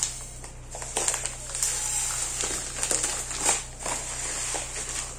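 Plastic packet of dry couscous crinkling as it is torn open and handled, with the grains pouring and pattering out onto a ceramic plate.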